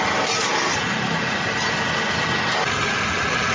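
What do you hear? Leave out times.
Electric-motor-driven mechanical sheet-metal shear running.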